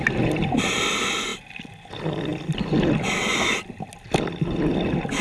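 A scuba diver breathing through a regulator underwater: a hiss on each inhale, three times, alternating with the low rumbling bubble burble of each exhale. A sharp click comes about four seconds in.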